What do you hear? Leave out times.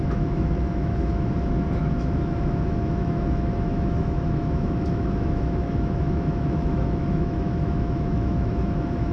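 Steady in-flight cabin noise of a Boeing 787-9 airliner: an even, low rumble of engines and airflow with a faint constant whine over it.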